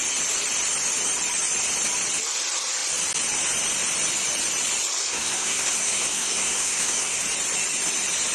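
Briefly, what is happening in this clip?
Handheld angle grinder running steadily with a high whine, its abrasive disc grinding the steel blade of a billhook (aruval sickle).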